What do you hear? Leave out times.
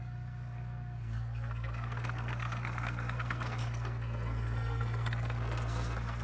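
Komatsu D20A crawler bulldozer's diesel engine running steadily with a deep hum as the dozer moves and pushes dirt, the engine noise swelling and easing a few times, with some rattling from the machine.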